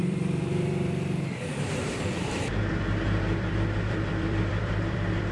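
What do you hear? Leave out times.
Assault amphibious vehicle's engine running.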